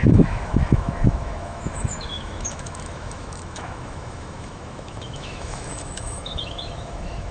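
A few low thumps in the first second and a half, then a quiet outdoor background with a few short, high bird chirps.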